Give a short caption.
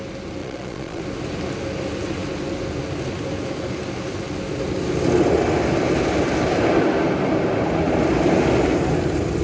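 Automatic car wash machinery running with a steady whir.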